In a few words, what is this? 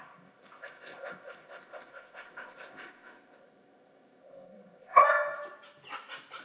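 dog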